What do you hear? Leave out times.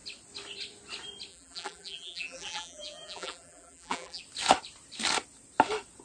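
Small birds chirping in short bursts over a steady high insect hum.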